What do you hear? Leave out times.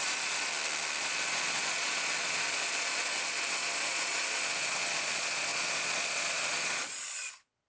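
Bosch SDS rotary hammer drilling a 12 mm bolt hole into a concrete wall.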